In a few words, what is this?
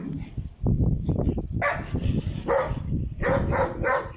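dog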